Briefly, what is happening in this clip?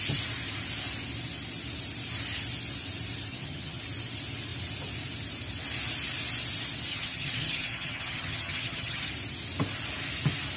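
Steady loud hiss over a low hum, workshop background noise.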